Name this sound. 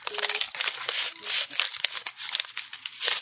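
paper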